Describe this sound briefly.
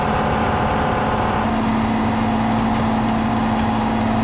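John Deere 7810 tractor's six-cylinder diesel engine running steadily under load while pulling a five-bottom moldboard plow through the soil.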